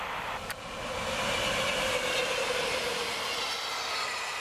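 Freight train rolling past, then after an abrupt cut about half a second in, SNCF BB 66400-series diesel locomotives passing close, their engines running over the wheel and rail noise with a steady whine. It grows louder, peaks in the middle and eases off.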